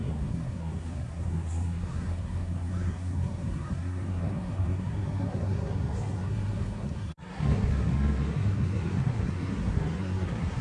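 Steady low outdoor rumble, like wind on the microphone or distant traffic. It drops out briefly about six and a half seconds in and comes back slightly louder.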